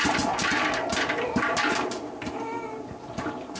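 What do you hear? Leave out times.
Microwave popcorn kernels popping in a Stir Crazy electric popcorn popper.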